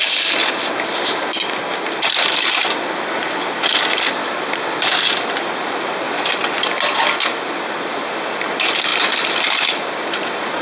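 Spoon and fork working a herb topping over fish in aluminium foil: crinkling foil and clicking metal cutlery in short bursts, about seven groups spaced a second or two apart.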